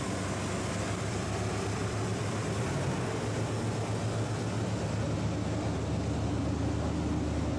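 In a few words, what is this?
car engine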